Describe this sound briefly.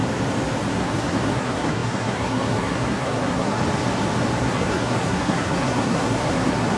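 Industrial exhaust fan running steadily: an even rush of moving air over a constant low hum.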